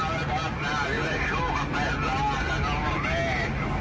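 A voice talking quietly over the steady low drone of a Scania truck cab at highway speed, with rain on the windscreen.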